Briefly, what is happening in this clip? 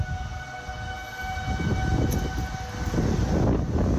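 Outdoor tornado warning siren sounding a steady chord of several held tones, the alert for a tornado warning, over a heavy low rumble.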